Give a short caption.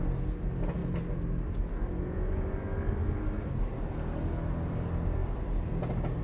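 Porsche 718 Cayman's engine and road noise heard from inside the cabin while driving.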